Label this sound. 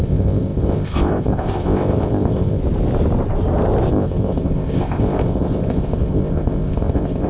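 wind and snowboard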